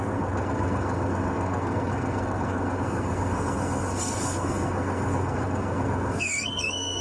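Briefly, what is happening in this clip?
A 1963 Flxible bus engine idling steadily with its air system under pressure.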